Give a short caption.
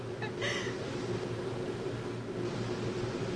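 Steady mechanical hum, like a fan or blower running.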